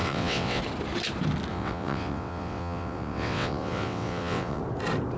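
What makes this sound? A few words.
wooden boards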